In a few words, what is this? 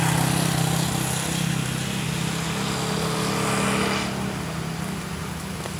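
train horn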